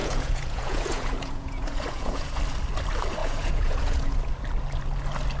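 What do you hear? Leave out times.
Shallow bay water splashing and sloshing around wading legs, in uneven bursts, over a steady low hum.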